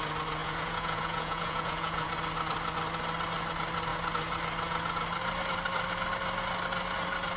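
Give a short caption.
3D-printed model traction engine running steadily while belt-driving a Wilesco toy Ferris wheel: a continuous mechanical pitter-patter with a hum.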